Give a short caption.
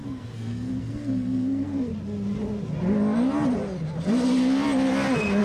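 Rally cars at full throttle on a gravel stage, several in turn: engines revving hard, their pitch climbing and dropping sharply with each gear change.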